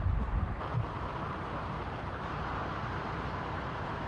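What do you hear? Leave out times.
Steady roadway traffic noise.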